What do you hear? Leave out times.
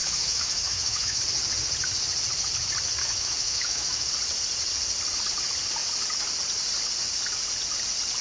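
A steady, high chorus of insects, with a faint trickle of spring water and scattered small drips beneath it.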